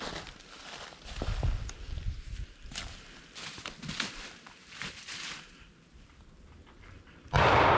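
A single shotgun shot about seven and a half seconds in, sudden and loud with a long decaying echo, fired some way off at a running buck. Before it, only faint rustling.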